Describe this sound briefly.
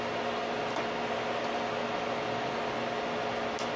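Steady fan noise and mains hum from a vacuum-tube Tektronix 549 oscilloscope.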